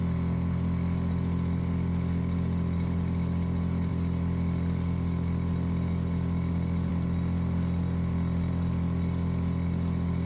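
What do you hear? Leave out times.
Small outboard motor running at a steady cruising speed, driving a canoe along, with an unbroken even tone and no change in pitch.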